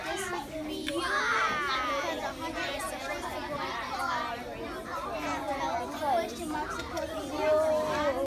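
Many young children talking at once, their voices overlapping in a busy classroom chatter with no single voice standing out.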